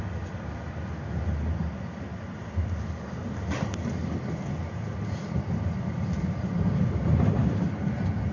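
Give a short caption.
Tram running, heard from inside the car: a steady low rumble of the wheels and running gear on the rails.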